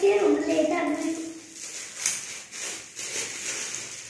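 A child's voice with drawn-out, held sounds for about the first second and a half. After that, quieter noise with a few faint clicks.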